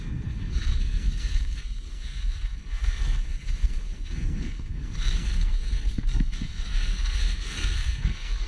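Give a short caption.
Wind rushing over a body-mounted camera's microphone with the hiss and scrape of edges on packed snow, while riding down a groomed run.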